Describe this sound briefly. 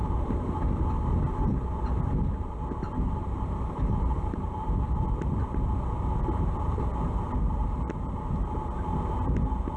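Steam-hauled narrow-gauge park train heard from an open carriage while running: a steady rumble and rattle of the wheels and carriages on the track, with scattered light clicks.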